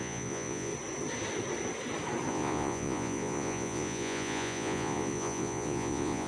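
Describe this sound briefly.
Potato brush washing-and-drying machine running, with a steady high whine over its rumble.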